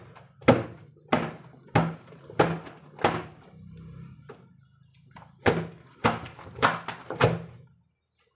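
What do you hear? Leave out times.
Wet laundry beaten by hand against a stone washing slab.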